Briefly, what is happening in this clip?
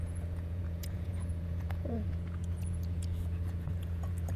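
Eating sounds.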